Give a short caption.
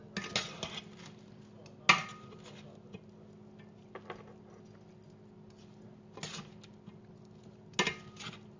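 Metal kitchen tongs clicking and clinking as they pick up salad and pile it onto a tortilla. The clicks are irregular.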